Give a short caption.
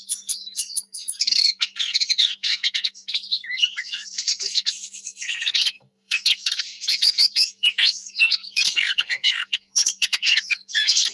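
A lesser whitethroat singing a long, scratchy warble of quick, varied notes.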